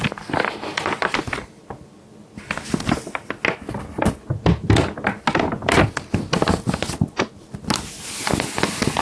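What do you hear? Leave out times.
Water-damaged magazine pages being turned and handled.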